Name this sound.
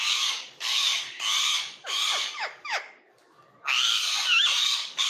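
parakeet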